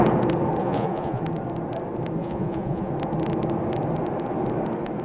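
A single heavy blow of a 5-ton hydraulic open-die forging hammer striking a red-hot billet right at the start, its ring dying away over about a second. After it comes a steady machine hum with faint scattered ticks.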